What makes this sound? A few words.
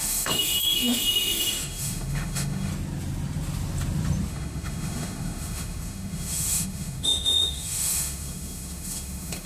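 wrench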